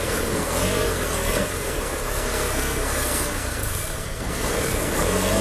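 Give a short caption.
KTM 390 Adventure's single-cylinder engine running on a rough off-road track, its revs rising and falling with the throttle.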